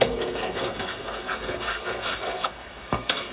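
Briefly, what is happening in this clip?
Metal spoon scraping and stirring a thick cooking mixture in an aluminium pot, with sharp knocks of the spoon against the pot.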